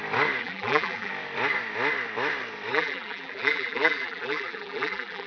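Snowmobile engine revving up and down over and over, about two to three times a second, as the sled is worked through soft snow.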